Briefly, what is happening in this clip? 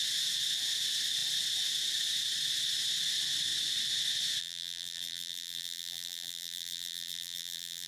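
Steady, unbroken chorus of insects: a dense high-pitched drone that holds level throughout.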